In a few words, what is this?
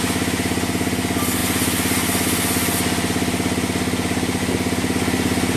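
band saw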